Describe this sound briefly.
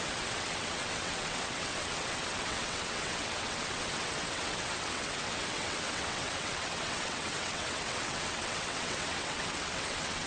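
Steady, even hiss of static noise with no other sound in it.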